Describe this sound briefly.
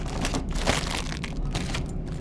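Plastic snack bags crinkling in irregular bursts as they are handled and pushed into the spiral coils of a snack vending machine being restocked.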